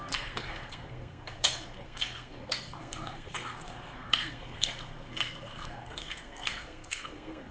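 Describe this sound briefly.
Close-up chewing and wet lip-smacking of someone eating saucy chicken and rice by hand, with irregular sharp smacks and clicks.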